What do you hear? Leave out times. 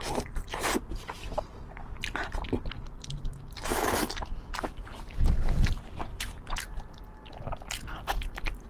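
Close-up eating sounds: biting, chewing and tearing sticky braised pork with gloved hands, in irregular wet clicks and smacks.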